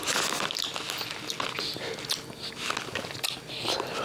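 Someone chewing crunchy potato chips, a run of irregular sharp crunches.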